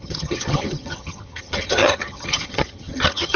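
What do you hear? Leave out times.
Irregular clicks and taps of hands prying the aluminium bottom cover off a Dell XPS 9560 laptop.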